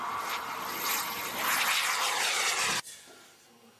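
Jet aircraft running loud as it passes low along a runway, its whine falling in pitch as it goes by. It cuts off suddenly about three seconds in.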